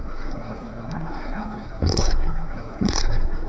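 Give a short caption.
Outrigger canoe (va'a) paddled hard at sprint effort.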